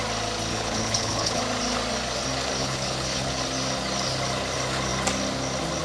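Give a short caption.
Vehicle engines running at low revs: a steady low rumble whose note shifts now and then, with a couple of faint clicks.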